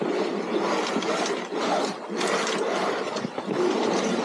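Spinnaker halyard hauled up hand over hand, the rope running through its blocks in a quick series of pulls as the asymmetric spinnaker is hoisted.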